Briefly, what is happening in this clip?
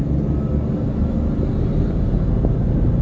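Steady low road and engine rumble heard inside a moving car's cabin at highway speed.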